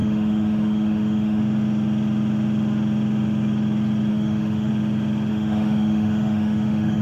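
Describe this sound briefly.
MEDHA electric multiple unit local train running, heard from its open doorway.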